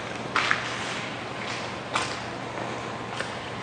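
A few scattered footsteps of someone walking away, over a steady background hiss of shop room noise; the sound cuts off suddenly just before the end.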